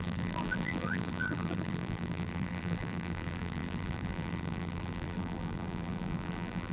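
Steady road noise inside a moving car's cabin: engine hum and tyre rumble at highway speed. A few short, high squeaks come about a second in.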